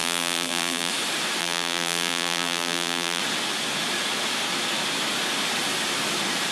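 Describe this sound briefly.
Routech CNC router machining wooden chair legs: a loud, steady rushing noise.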